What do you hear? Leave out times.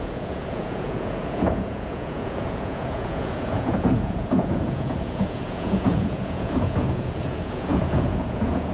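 Log flume boat floating along its water channel after the splashdown: water rushing and splashing around the boat, with a heavy low rumble and many small crackling splashes.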